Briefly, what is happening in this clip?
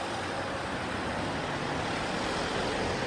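Road traffic on the street: a steady noise of passing motor vehicles.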